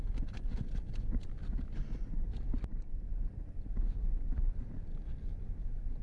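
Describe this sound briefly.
Wind buffeting the microphone of an action camera on a kayak at sea, a steady low rumble.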